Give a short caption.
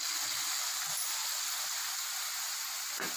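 Batter-coated okra strips deep-frying in hot oil over a high flame: a steady bubbling sizzle, with an occasional sharp tick.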